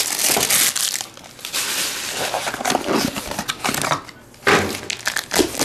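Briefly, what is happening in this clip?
Plastic shrink-wrap being torn and crinkled off a sealed trading-card box.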